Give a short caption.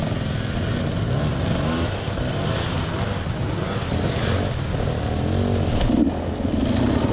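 Dirt bike engine being ridden off-road, the throttle opening and closing.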